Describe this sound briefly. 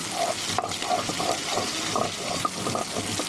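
Chilies being ground with a stone roller on a flat stone grinding slab (shil-nora): a steady gritty scraping.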